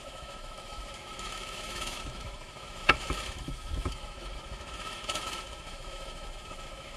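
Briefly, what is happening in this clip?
Mini bike's small engine running steadily while being ridden.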